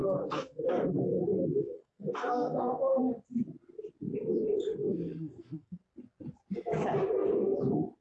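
Indistinct voices in a hall full of students, heard over a video-call link, coming in choppy bursts of about a second each with short gaps between them.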